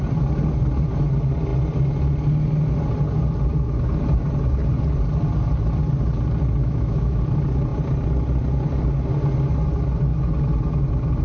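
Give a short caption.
BMW motorcycle engine running steadily while riding.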